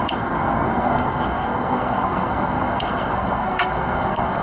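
Metal knife and fork clicking against a ceramic plate while cutting meat: three sharp clicks, one just after the start and two about three to four seconds in, over a steady background hiss.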